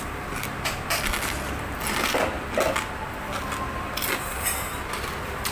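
Crunching of crispy breaded deep-fried frog being bitten and chewed close to the microphone: a loud crunch at the first bite, then scattered sharp crunches as it is chewed.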